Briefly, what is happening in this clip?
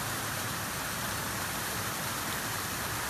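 Fast-flowing river water rushing in a steady, even hiss.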